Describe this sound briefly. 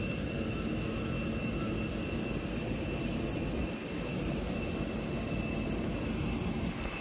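Jet aircraft turbine whine.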